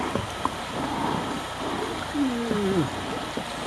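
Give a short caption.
Moose calf calling: two short calls, the first falling in pitch.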